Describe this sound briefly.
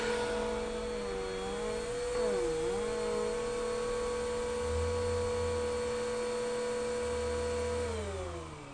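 Bissell PowerForce upright vacuum cleaner running on carpet with a steady motor whine, its pitch dipping briefly a few times.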